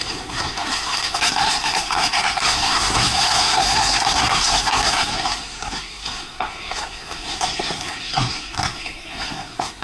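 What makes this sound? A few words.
whisk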